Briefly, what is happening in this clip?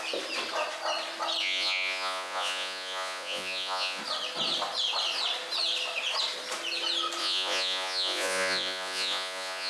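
Chickens clucking over a steady stream of short high chirps.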